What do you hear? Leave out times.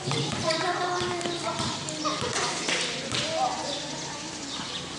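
A basketball bouncing on a concrete court, with a few sharp bounces.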